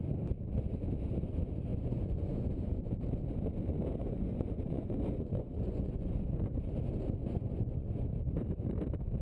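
Strong wind buffeting the microphone: a loud, steady, low rumble with no pauses.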